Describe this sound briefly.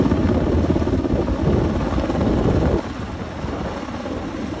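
UH-60 Black Hawk helicopter overhead.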